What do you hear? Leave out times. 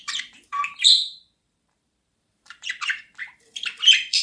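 Pet budgerigars chattering: quick high chirps and scratchy squawks in dense runs, broken by short pauses.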